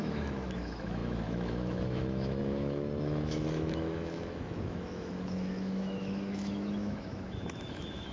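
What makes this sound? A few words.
vehicle engine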